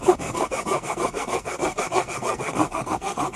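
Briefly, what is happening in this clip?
Silky Pocket Boy folding saw with a 13 cm curved blade cutting through a thick dead branch in fast, even push-pull strokes.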